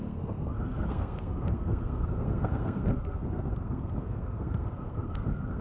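Wind buffeting the microphone on a moving vehicle, a dense low rumble, with a steady high whine running through it that steps up slightly about a second in.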